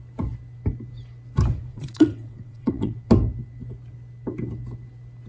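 Electrical plugs being pulled out of and handled at a duplex outlet in a metal box: a scattered series of light clicks and knocks, about seven over a few seconds, over a faint steady low hum.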